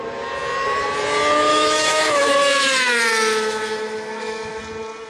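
Supersport race motorcycle passing at high revs. Its engine note grows louder and rises slightly as it approaches, is loudest about two to two and a half seconds in, then drops in pitch and fades as it goes away.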